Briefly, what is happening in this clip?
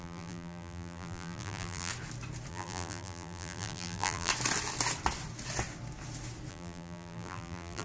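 Gloved hands handling a cardboard trading-card box: scattered light taps and clicks.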